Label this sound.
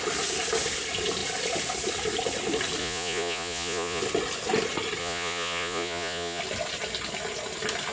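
rice grains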